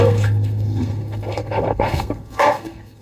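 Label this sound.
knocks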